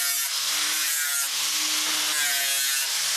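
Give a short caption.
Handheld angle grinder grinding a steel frame tube, the motor's pitch dipping again and again as the disc bites into the metal. It is weld prep: grinding the paint off and dressing the tube so there is plenty to weld.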